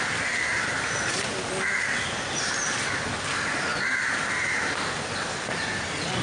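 Harsh, cawing animal calls, repeated every second or two.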